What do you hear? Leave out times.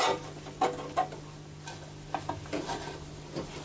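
Hand work in a Trabant 601 engine bay around the air filter housing: irregular metal clinks, knocks and scraping of a hand tool against metal parts.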